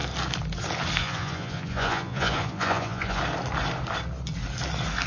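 A silicone spatula folding chopped candied pecans through a syrupy filling in a mixing bowl: irregular scraping and small clicks of nuts against the bowl, over a steady low hum.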